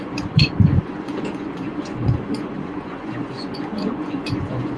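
A fork beating whole eggs with grated Parmesan in a ceramic bowl: light, quick clicks of the fork against the bowl, a few a second at an uneven pace, with a couple of dull knocks in the first half.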